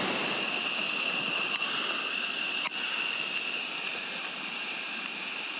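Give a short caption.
Rushing water of a muddy waterfall and stream in flood after heavy rain.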